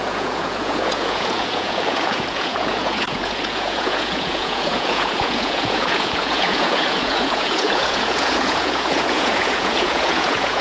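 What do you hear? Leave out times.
Small river flowing fast, a steady rushing of water.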